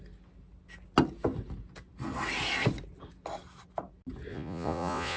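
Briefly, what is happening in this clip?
A few light taps and knocks.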